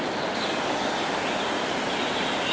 5.30 am. June 2015. Birds sing in the cemetery